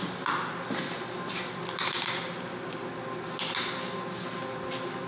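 A tape measure being handled and laid along a bighorn ram's horn: scattered sharp clicks and taps, several in quick clusters of two or three, over quiet room tone.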